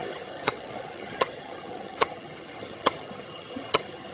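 A large knife chopping a catla fish fillet into chunks on a wooden log chopping block: five sharp chops, evenly spaced a little under a second apart.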